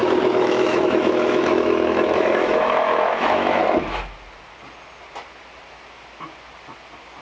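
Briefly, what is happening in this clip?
Electric power saw cutting wood in two runs.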